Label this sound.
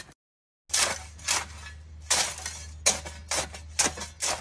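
shovel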